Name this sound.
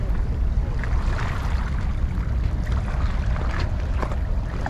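water lapping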